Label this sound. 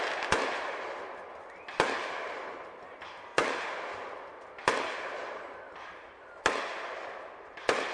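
fireworks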